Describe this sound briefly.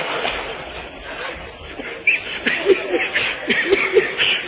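A large crowd laughing and chuckling together, many voices overlapping.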